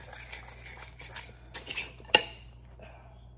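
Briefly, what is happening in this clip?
A metal spoon stirring pancake batter in a bowl, scraping against the bowl.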